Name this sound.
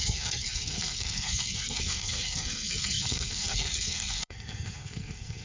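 frying food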